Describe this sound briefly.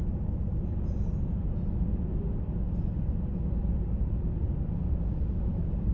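Steady low rumble of a vehicle on the move, with no distinct events.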